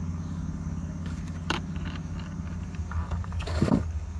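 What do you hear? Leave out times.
A few light clicks as small metal parts, a loose screw and a chrome cigarette-lighter element, are handled.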